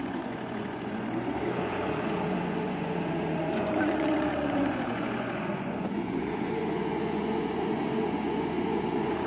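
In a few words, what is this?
tractor engine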